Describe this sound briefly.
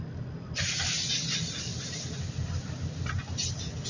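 A burning truck.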